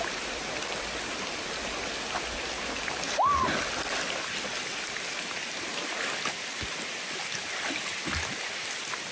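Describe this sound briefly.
Steady rush of a shallow river flowing over rocks, with a person splashing in the water.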